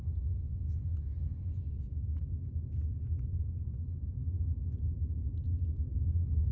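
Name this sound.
car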